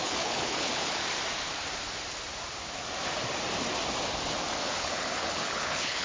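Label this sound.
ocean waves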